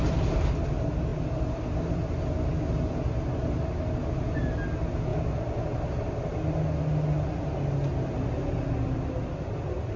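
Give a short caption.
Inside a Scania L94UB city bus: steady engine and road rumble with interior rattles.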